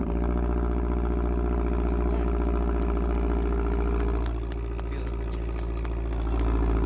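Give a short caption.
Mazdaspeed 3's turbocharged 2.3-litre four-cylinder idling steadily, heard at the twin exhaust tips.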